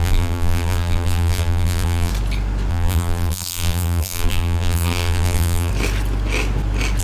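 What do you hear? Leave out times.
Close-up eating sounds of people biting into and chewing slices of whole-wheat-crust pizza: scattered short crunches and wet mouth sounds.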